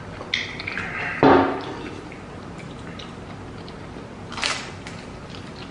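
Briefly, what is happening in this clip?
Eating sounds of a crispy deep-fried vegetable egg roll being bitten and chewed close to the microphone.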